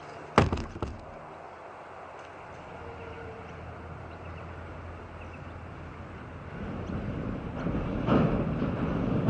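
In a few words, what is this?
kayak paddle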